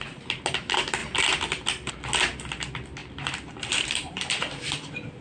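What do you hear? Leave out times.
Small paper-and-plastic gulaman powder packet being handled and torn open by hand: irregular light crinkles, rustles and clicks.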